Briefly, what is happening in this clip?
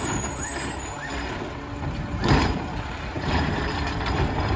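Mack LR garbage truck running and moving along the curb, with air brake hisses and knocks from the truck.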